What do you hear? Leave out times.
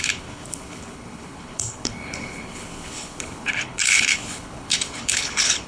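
Small plastic Sembo building bricks clicking and clattering as they are handled and snapped together, in scattered short clicks with quiet gaps between.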